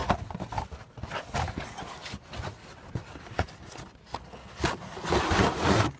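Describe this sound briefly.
Cardboard box being handled and a new cabin air filter pulled out of it: a string of short scrapes and knocks of cardboard.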